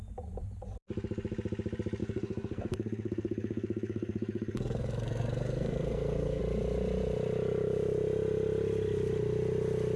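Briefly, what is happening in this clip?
Engine of the small vehicle carrying a homemade weed wiper, running steadily as it drives along a crop row.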